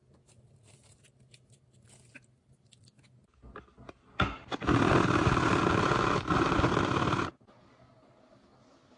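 Daikon radish being shredded on a hand slicer: a few light clicks and a sharp knock, then a dense scraping that runs for just under three seconds with a short break near its middle.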